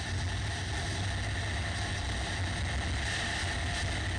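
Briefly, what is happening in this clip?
Dual-sport motorcycle engine running at a steady cruise on a gravel track, heard loud and unbroken from a helmet camera with a dense rush of wind noise over it.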